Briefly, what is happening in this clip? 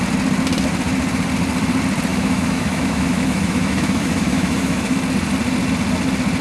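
A grid of rental go-karts idling together, a steady, unchanging engine drone with no revving.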